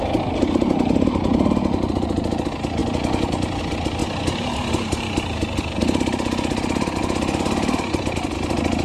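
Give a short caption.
Two-stroke KTM 300 XC-W enduro bike engine running under a rider, revs rising and falling as the throttle opens and closes, heard close from the rider's helmet camera.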